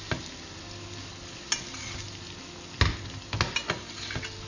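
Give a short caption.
Fish fillets sizzling gently in butter and oil in a stainless steel frying pan over low heat. A metal spoon clicks and scrapes against the pan and plate.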